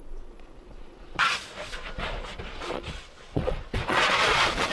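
Snow shovel scraping snow along wooden deck boards in a run of rough strokes, starting suddenly about one and a half seconds in and getting longer and louder toward the end.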